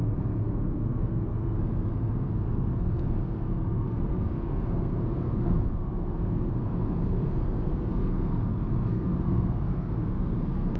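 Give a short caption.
Cabin sound of a 2021 Mazda MX-30 e-Skyactiv electric car accelerating hard: steady road and tyre rumble.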